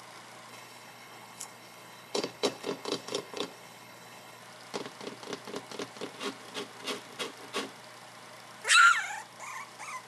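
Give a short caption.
Three-week-old English Springer Spaniel puppies playing: two bursts of rapid, low pulsing puppy growls.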